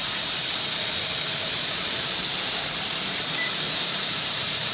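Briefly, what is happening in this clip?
L6036 quadcopter's electric motors and propellers running steadily as it hovers, a high whine of several held tones over a hiss.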